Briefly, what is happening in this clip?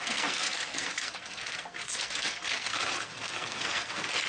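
A plastic shopping bag crinkling and rustling as it is handled and carried.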